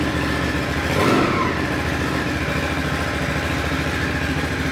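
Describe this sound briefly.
MITT 880 motorcycle's 800 cc water-cooled twin-cylinder engine idling just after starting, with a round, smooth-running note.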